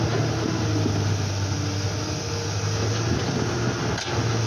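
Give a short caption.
Komatsu PC200 hydraulic excavator's diesel engine running.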